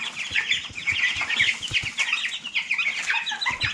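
A brooder full of young chicks, white meat birds and Rhode Island Reds about twenty days old, peeping continuously: many short high peeps overlapping with no break.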